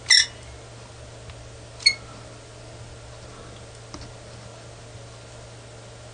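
Caulking gun clicking as its trigger is squeezed to push chinking into the gaps between logs. There are two sharp metallic clicks about two seconds apart, the first the loudest, and a faint tick later, over a quiet room.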